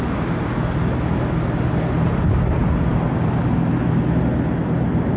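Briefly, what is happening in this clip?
Boeing AH-64E Apache Guardian helicopter in flight, its four-blade main rotor and twin turboshaft engines giving a steady low hum. The sound grows duller as the helicopter flies away.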